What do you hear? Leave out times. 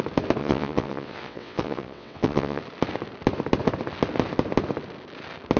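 Large professional fireworks display.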